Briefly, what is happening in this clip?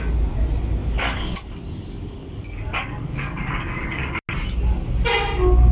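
Screwdriver scraping and clinking against a truck crane's steel wheel hub in short, irregular strokes as the old hub seal is worked out, over a steady low rumble.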